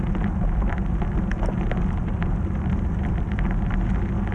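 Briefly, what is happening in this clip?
Snowstorm wind buffeting the camera microphone while cycling: a loud, steady low rumble.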